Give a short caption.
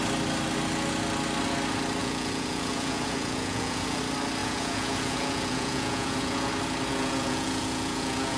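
Small gasoline engine of a Magnum 4000 Series Gold hot-water pressure washer running steadily under load.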